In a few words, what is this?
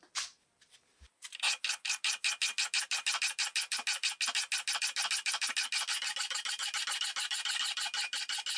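file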